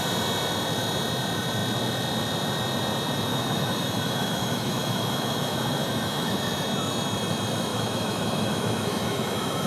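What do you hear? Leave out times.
WLToys V915 RC helicopter with an Esky 370 motor in flight: a high motor-and-gear whine over rotor noise.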